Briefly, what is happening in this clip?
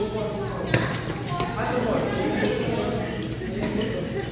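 Badminton rackets hitting a shuttlecock in a doubles rally, with sharp hits at irregular intervals, echoing in a large gym hall. Players' voices talk and call throughout.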